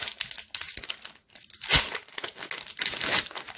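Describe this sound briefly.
Foil wrapper of a Pokémon trading card booster pack crinkling and tearing as it is worked open by hand, in irregular crackles.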